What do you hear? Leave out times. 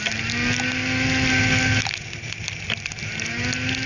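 Polaris snowmobile running at trail speed under a steady rush of wind on the microphone.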